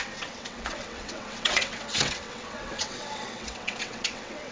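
Hands peeling white filament tape and plastic wrapping off a LiPo battery pack, making irregular clicks and crackles, with a few sharper snaps about a quarter second in, near the middle and near the end.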